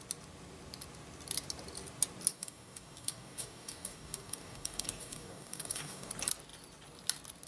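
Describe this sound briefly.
Small metal carburetor parts clicking and clinking in the hands.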